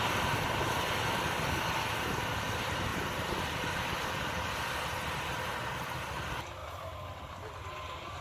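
Yanmar AW82V combine harvester running steadily as it cuts rice, a continuous engine and machinery noise mixed with open-air wind hiss. The sound drops abruptly to a quieter level about six and a half seconds in.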